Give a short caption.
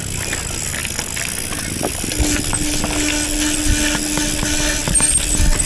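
Bicycle rattling and knocking over a rough, rocky dirt track, with tyres crunching on loose stones.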